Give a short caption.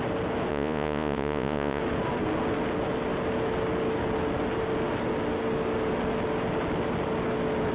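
Snowmobile engine running at a steady high speed with an even, unchanging pitch, over a dense rushing noise.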